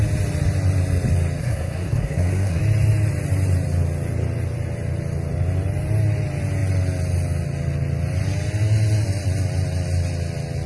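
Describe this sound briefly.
Electric motor hum of a miniature diesel locomotive running on a garden-scale railway, steady, with a pitch that slowly wavers up and down.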